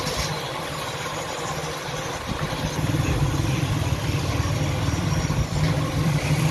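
An engine running with a low rumble, growing louder about two and a half seconds in.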